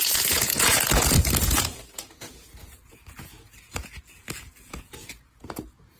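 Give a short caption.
Trading card pack wrappers being torn open and crinkled, with the cards handled.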